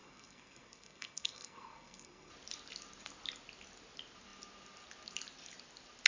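Wooden spoon and metal fork stirring seblak, noodles and meatballs in spicy broth, in a bowl: wet squelching and dripping with small scattered clicks, and one sharper click about six seconds in.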